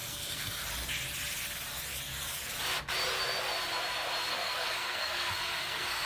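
A spray wand hisses as cleaner is sprayed onto a carpet floor mat. After a sudden break about two and a half seconds in, a cordless drill spins a scrub brush on the carpet, its steady motor whine over the scrubbing of the bristles.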